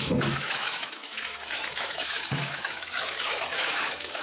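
Water running steadily, with a single sharp click about two and a half seconds in.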